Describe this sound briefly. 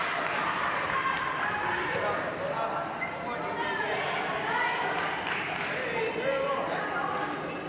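Players shouting and calling out during a dodgeball game, with dodgeballs thudding and bouncing on a wooden sports-hall floor now and then, all echoing in a large hall.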